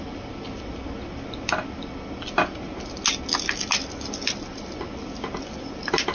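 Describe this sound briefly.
Handheld coax stripping tool worked on RG6 quad-shield cable: scattered faint clicks and crunches as its blades bite into the cable jacket.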